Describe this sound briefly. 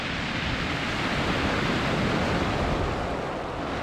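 Sea waves breaking on a shingle beach and washing up over the pebbles.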